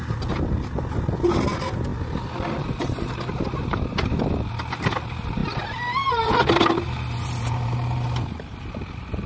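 JCB 3DX Eco backhoe loader's diesel engine running steadily under load while the backhoe arm digs. A brief wavering high tone rises and falls about five and a half seconds in.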